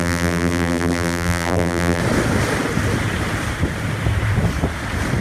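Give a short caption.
Wind buffeting the microphone over water washing around a fishing boat at sea, with a low hum from the boat's engine.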